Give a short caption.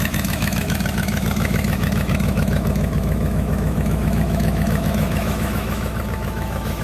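1956 Ford F100 pickup's engine idling steadily, a low even rumble.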